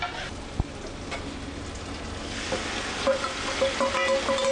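Tomato, onion and spice masala frying in a wok while a metal spoon stirs and scrapes it. The sizzle grows louder about halfway through as liquid is poured into the hot pan, with a few short squeaks of the spoon against the pan.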